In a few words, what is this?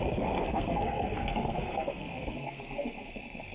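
scuba bubbles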